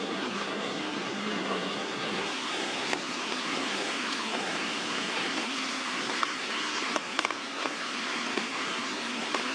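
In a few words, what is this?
goshawk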